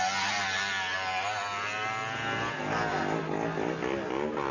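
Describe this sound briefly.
Small engines of racing auto-rickshaws (tuk-tuks) revving hard, their pitch rising and falling over and over.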